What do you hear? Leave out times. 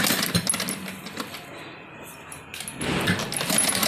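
Domestic sewing machine stitching through fabric in two runs of rapid clicking.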